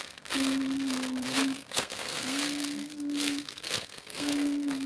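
Clear plastic bag crinkling and rustling as it is handled around squishy foam toys. Three times, a sustained low tone, each about a second long, sounds over the crinkling.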